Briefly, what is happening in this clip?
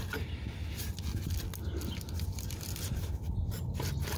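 Scattered clicks, knocks and scrapes of a power steering pump and its hoses being shifted and worked loose by hand in the engine bay.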